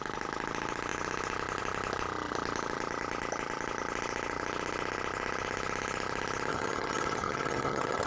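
M12 miniature single-cylinder four-stroke gasoline engine running fast with rapid, evenly spaced exhaust pops, faltering briefly about two seconds in, as its carburetor mixture needle is adjusted to get it running as well as it will.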